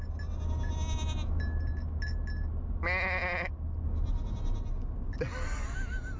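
Pet goat bleating inside a moving truck: one loud, wavering bleat about three seconds in, with fainter calls either side, over the steady low hum of the truck.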